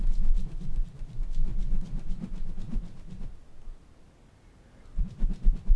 Sound effects > Natural elements and explosions
Subject : Circling a stick in the air over the microphone. After a recording Whoosh session. Date YMD : 2025 04 Location : Indoor Gergueil France. Hardware : Tascam FR-AV2, Rode NT5 Weather : Processing : Trimmed and Normalized in Audacity.